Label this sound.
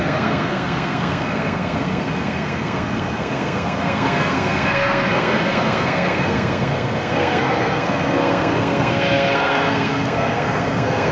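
jet engine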